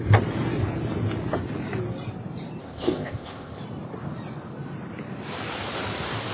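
Insects trilling steadily in one high, even tone, with a few sharp knocks; a broader hiss joins about five and a half seconds in.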